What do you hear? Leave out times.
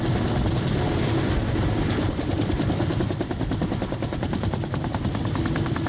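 Eurocopter EC130 helicopter running with its main rotor turning.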